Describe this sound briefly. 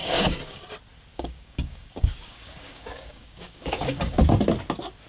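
Cardboard box being handled and cleared away.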